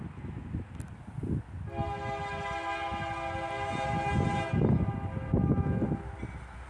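Union Pacific AC44CW diesel locomotive's air horn sounding one long, steady chord blast, starting about one and a half seconds in and lasting about five seconds, as the freight train approaches. Low gusty wind buffeting of the microphone runs underneath.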